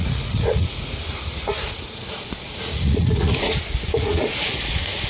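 Diced chicken and mushrooms sizzling steadily in a hot cast-iron skillet, with a few scrapes and knocks of a wooden spatula stirring them against the pan.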